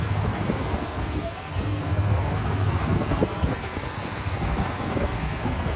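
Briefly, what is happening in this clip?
Wind buffeting the microphone on a moving pontoon boat, over the low steady hum of the boat's motor and water washing past the hull.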